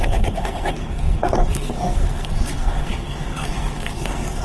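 Light, irregular scratching and clicking of a small pointed metal tool scraping the carbon coating off a sheet from a lithium-ion cell, with one sharper click about one and a half seconds in.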